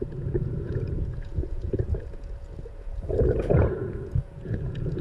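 Underwater camera audio: a low muffled rumble of water with scattered soft knocks as gloved hands handle a speared black grouper to bleed it at the gills. A louder rush of water noise comes about three and a half seconds in.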